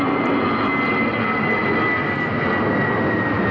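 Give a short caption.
Jet aircraft engine noise.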